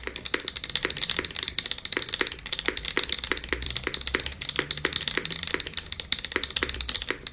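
Continuous fast typing on the Bulwark custom mechanical keyboard, with its aluminium plate, Mode Obscura switches and SkiiData keycaps: a dense, steady stream of keystroke clacks.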